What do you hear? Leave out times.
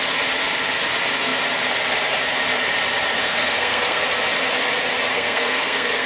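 Band sawmill running steadily, its blade sawing through a large trembesi log with an even, high-pitched rushing noise.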